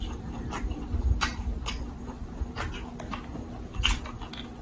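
Close-miked chewing of buttery seafood boil: soft, wet mouth clicks and smacks, scattered a few times a second, with a slightly louder one about four seconds in.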